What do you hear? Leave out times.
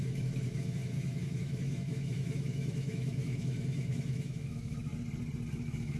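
Ford Mustang Mach 1 V8 running steadily with a loud, low exhaust rumble.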